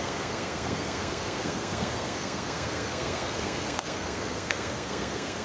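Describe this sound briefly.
Steady roar of Athirappilly Falls, a large river waterfall pouring over a cliff.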